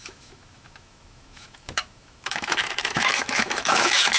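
Clear plastic display case being handled: a few light clicks at first, then from about two and a half seconds in a loud, dense clatter of plastic scraping and clicking as the front door and case are worked by hand.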